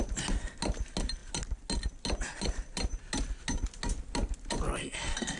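Brick hammer chipping the edge off a clinker concrete block with quick, even blows, about four a second. The blows stop about four and a half seconds in and a brief rough, gritty noise follows.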